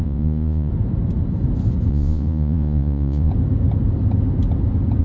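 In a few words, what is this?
vehicle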